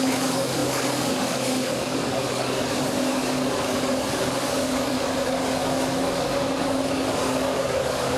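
Personal watercraft engine running steadily at high revs to pump water up the hose of a Flyboard, with the hiss and spray of the board's water jets. The engine pitch stays nearly constant throughout.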